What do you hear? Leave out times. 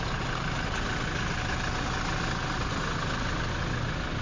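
Steady street noise from a motor vehicle engine running nearby, a low rumble with a faint steady hum.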